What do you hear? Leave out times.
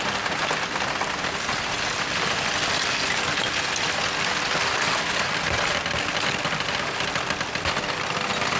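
Advancing blocky lava flow front crackling and clinking without pause, like breaking glass, as its cooling crust cracks and loose blocks shift and tumble.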